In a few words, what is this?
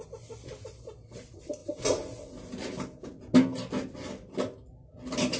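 scissors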